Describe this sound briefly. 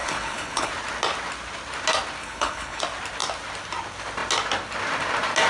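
Metal tongs clicking and scraping against a skillet as diced summer squash and peppers are stirred, over a soft steady hiss.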